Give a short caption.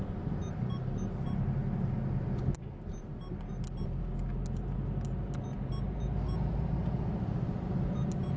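Car interior sound while driving slowly: a steady low engine and road rumble.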